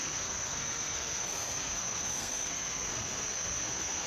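Crickets trilling: one steady, unbroken high-pitched tone, faint, over a low background hiss.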